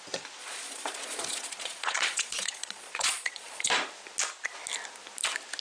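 Close-miked ASMR mouth sounds: irregular wet clicks and smacks right at the microphone, sparse and faint at first and louder and more frequent after about two seconds.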